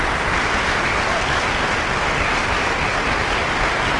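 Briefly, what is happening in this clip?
Audience applauding steadily.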